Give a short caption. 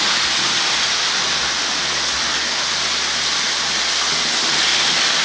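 Tri-ang R.350 Mallard 00-gauge model locomotive running fast with its coaches: a steady rushing noise of motor and wheels on the rails.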